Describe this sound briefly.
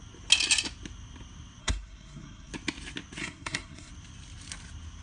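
A metal spoon clinking and tapping against a ceramic baking dish, in scattered light knocks and short quick clusters, over a steady low hum.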